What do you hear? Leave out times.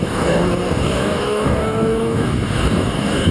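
Triumph Street Triple RX's 675 cc inline-three engine pulling the motorcycle uphill through hairpin bends.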